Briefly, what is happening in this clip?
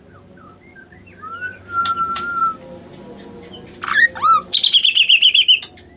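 A caged chestnut-capped laughingthrush (kaso-kaso) singing.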